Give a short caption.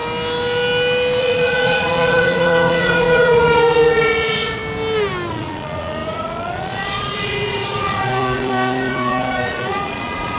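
Radio-controlled model airplane's motor and propeller whining steadily in flight.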